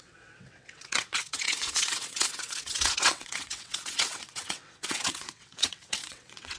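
Foil wrapper of a Panini Mosaic baseball hobby pack crinkling as it is handled and torn open. The dense crackle starts about half a second in.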